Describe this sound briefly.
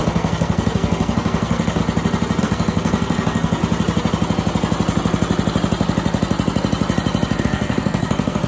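Briggs and Stratton 5 hp single-cylinder horizontal-shaft engine running steadily, belt-driving a Craftsman riding mower on a test drive.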